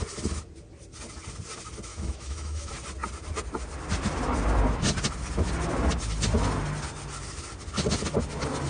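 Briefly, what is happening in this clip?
A brush scrubbing over rough wood, with sharp knocks and clatter as wooden pieces are handled and set down on a workbench.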